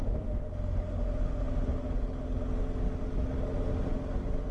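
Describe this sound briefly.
Motorcycle engine running steadily while riding at cruising speed, with a heavy low rumble of wind noise across a helmet-mounted camera microphone.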